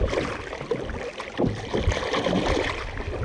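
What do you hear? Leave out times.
Lake water sloshing and splashing against a canoe's hull close to the waterline, with paddle strokes in the water and surges of louder rushing water now and then.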